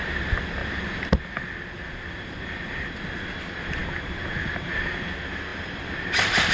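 A steady noise of movement on a body-worn camera's microphone, with a single sharp click a little over a second in. About a second and a half before the end, a loud dense burst begins and runs for about a second and a half, fitting rapid full-auto airsoft fire.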